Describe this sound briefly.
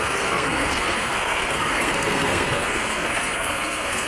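Heavy rain pouring onto a wet paved street: a loud, steady, dense hiss of falling water.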